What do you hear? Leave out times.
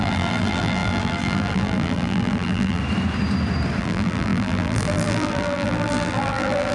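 A hockey arena crowd chanting in a loud, steady din, with drawn-out sung voices over the rumble of the stands.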